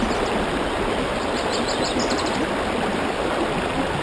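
Creek water flowing steadily, with a bird singing a quick run of short high notes about two seconds in. The sound cuts off abruptly just before the end.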